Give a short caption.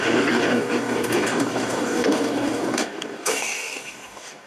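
A drill press is running with its bit boring down into a wooden dowel, the wood grinding against the bit.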